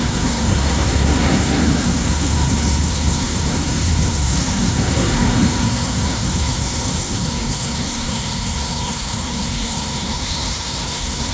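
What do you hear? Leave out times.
Handheld cordless airbrush with a built-in mini compressor spraying in a steady hiss while light misting coats go back and forth, with a thin steady whine underneath.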